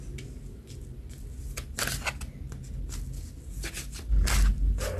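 Oracle cards handled on a table: a few soft clicks of card stock about two seconds in, and a low bump about four and a half seconds in.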